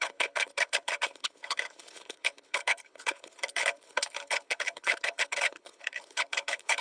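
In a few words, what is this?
clicks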